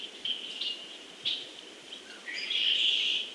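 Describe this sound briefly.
Small birds calling: many scattered short chirps and a few longer call notes, over a faint low background hiss.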